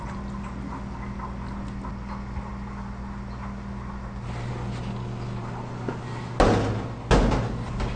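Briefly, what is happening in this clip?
A large pot of stock bubbling and being stirred with a ladle, with small liquid ticks over a steady low kitchen hum.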